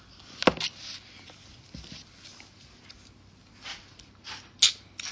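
A few sharp clicks and soft smacking sounds: a baby sucking at the spout of a squeeze food pouch.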